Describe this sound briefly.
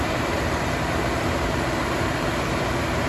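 Claas Jaguar 880 self-propelled forage harvester running at working speed while chopping maize for silage: a loud, steady machine drone with several steady whines from the spinning chopper drum and blower.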